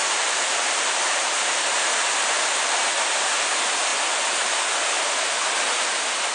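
Steady rush of flowing water, easing off slightly near the end.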